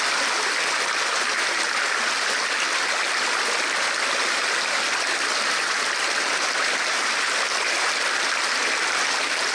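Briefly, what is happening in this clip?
Fast mountain river rushing over rocks and rapids in a walled channel: a steady, even rush of water.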